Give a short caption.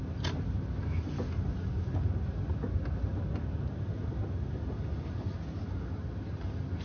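Car ride heard from inside the cabin: steady low engine and road rumble, with a few faint ticks.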